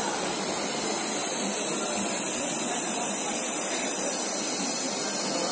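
Steady hiss and hum of a running 3D printer filament extrusion line, holding an even level throughout.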